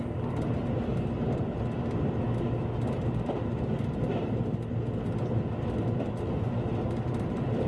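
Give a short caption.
JR Kyushu limited express train running, heard from inside the carriage: a steady, continuous rumble of wheels on rail.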